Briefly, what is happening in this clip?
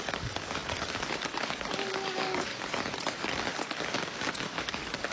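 Steady rain falling on a wet paved driveway and puddles: a dense, even patter of drops.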